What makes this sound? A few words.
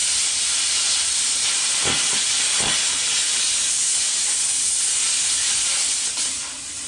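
plasma cutter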